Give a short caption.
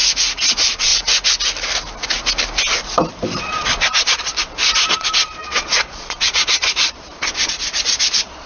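Sandpaper rubbed by hand over the edges of a wooden corbel in fast back-and-forth strokes, rounding off the sharp cut corners to give the wood an aged look. The strokes run in long quick runs.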